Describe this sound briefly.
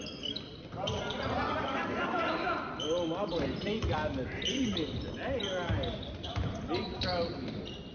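Basketball bouncing on a hardwood gym floor amid players' and spectators' voices, all echoing in a large gymnasium.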